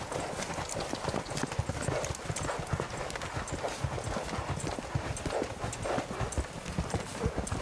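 Hoofbeats of a horse cantering on snow-covered ground, a quick, uneven run of hoof strikes.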